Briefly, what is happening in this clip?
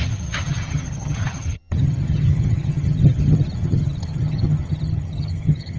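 Wind buffeting the phone's microphone in low gusts.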